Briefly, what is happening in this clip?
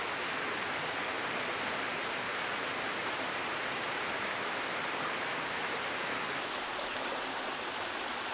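Steady rush of water from a small mountain stream and waterfall spilling over rocks.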